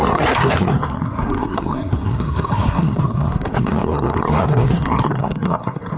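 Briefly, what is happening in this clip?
Muffled underwater rumble of moving water heard through a camera's waterproof housing.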